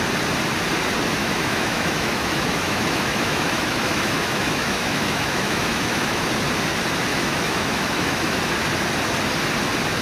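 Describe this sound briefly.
Rushing river water at a waterfall, a steady even noise that does not change.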